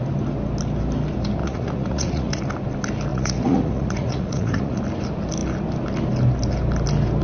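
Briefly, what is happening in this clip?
Cat chewing and biting raw chicken breast.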